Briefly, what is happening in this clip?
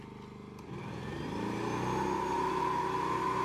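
Machinery on a trailer-mounted hot-water pressure washer rig running steadily.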